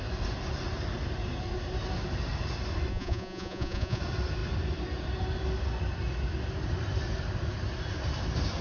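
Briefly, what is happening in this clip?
Double-stack container train rolling steadily past: the rumble of the well cars' wheels on the rails, with no break or change in level.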